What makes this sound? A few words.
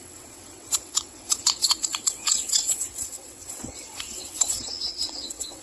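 bird chicks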